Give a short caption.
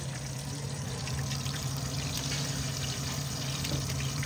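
Chicken pieces deep-frying in hot oil in a wok, a steady sizzling with dense fine crackling over a steady low hum.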